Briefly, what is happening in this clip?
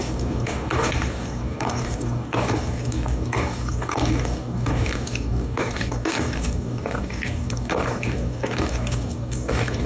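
A bare hand squishing and turning raw chicken pieces in a thick yogurt marinade in a plastic bowl.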